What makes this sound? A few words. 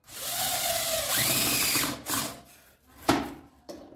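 cordless drill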